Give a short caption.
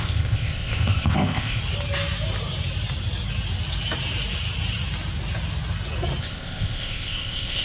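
Forest ambience.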